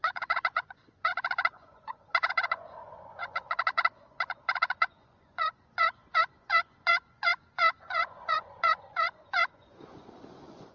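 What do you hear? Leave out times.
Eastern wild turkey gobblers gobbling over and over in the dim light.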